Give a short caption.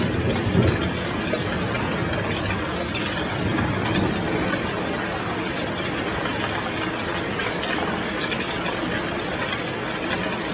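Steady rushing of sea surf.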